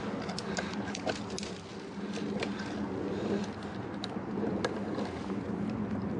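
Twigs snapping and branches brushing and crackling as someone pushes through dense woodland undergrowth, over a steady low drone.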